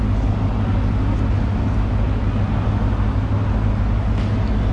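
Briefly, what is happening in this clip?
A steady, loud mechanical drone with a constant low hum, unchanging throughout.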